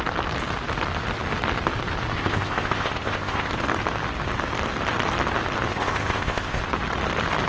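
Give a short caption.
Steady rain pattering on an umbrella held over the microphones, a dense patter of drops with a low wind rumble underneath.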